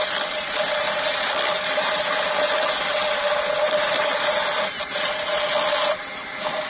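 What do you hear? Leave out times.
Small handling clicks.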